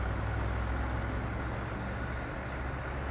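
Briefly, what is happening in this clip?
Highway traffic noise in stopped traffic: idling and slowly moving vehicle engines under a steady road rumble.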